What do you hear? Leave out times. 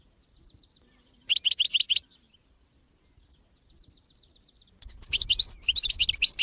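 European goldfinch singing.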